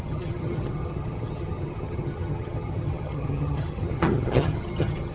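Low engine rumble and a faint steady whine as the hydraulic remote-control boom of a manure tanker swings into place. About four seconds in come a few loud metal clunks.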